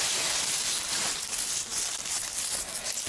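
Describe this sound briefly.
Birch twigs and leaves rustling and crackling in the hands as a bundle is tied into a bath broom.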